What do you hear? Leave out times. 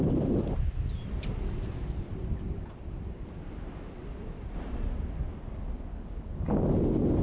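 Wind buffeting the microphone, with the canal's water washing along the rocks.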